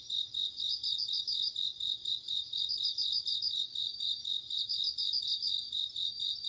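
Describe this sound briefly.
Crickets chirping in a continuous high-pitched chorus.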